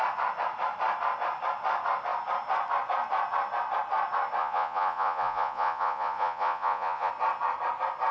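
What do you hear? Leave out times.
HO-scale model steam locomotive No. 1677 running with its onboard sound playing a steady, quick, even steam-chuff beat. It comes thin and tinny through the model's small speaker.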